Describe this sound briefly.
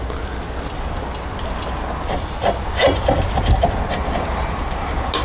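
Metal parts being handled as a motorcycle front fork tube goes back onto the bike.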